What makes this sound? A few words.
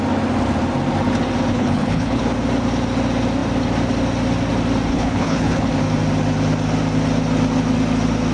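4x4 engine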